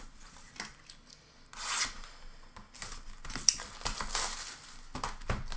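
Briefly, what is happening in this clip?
Cardboard hobby box of Upper Deck hockey cards being opened and its foil-wrapped packs handled and torn open.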